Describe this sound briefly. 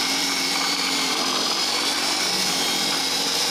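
Handheld electric polisher with a bonnet pad running steadily, buffing wax onto a surface: an even motor whir with a low hum.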